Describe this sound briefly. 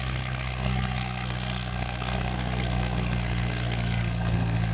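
A Farmall tractor's four-cylinder engine running hard as it pulls a weight-transfer sled.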